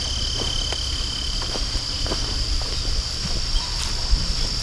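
Insects calling in a steady, high-pitched drone, with a second, lower steady tone that stops about two seconds in. Scattered soft clicks and a low rumble lie underneath.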